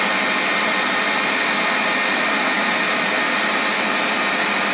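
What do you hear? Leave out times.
MAHO MH 700 C CNC milling machine running with its table traversing: a steady whirring noise carrying a couple of steady high whine tones.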